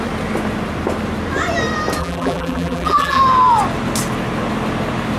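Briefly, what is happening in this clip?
City street ambience: a steady low hum of vehicle engines and traffic.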